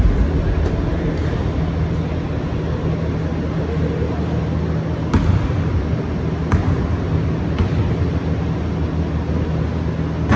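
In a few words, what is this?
basketball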